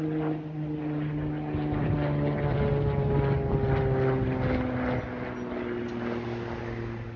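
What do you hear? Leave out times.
Propeller airplane flying overhead.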